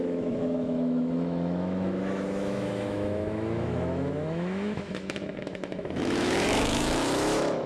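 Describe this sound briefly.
Several car engines revving and accelerating one after another as cars pull away, their pitch rising and falling with each rev, with three short, very loud bursts along the way.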